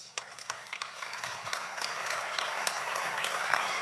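Audience applause: a few scattered claps at first, building within about two seconds into steady clapping from many hands.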